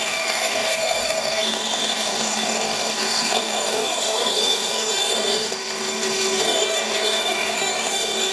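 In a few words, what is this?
bandsaw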